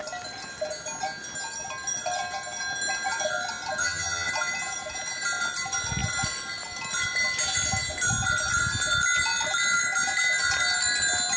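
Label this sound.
cowbell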